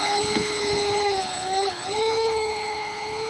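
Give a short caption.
Electric motors and propellers of a Banana Hobby V-22 Osprey RC tiltrotor model throttling up for a vertical takeoff.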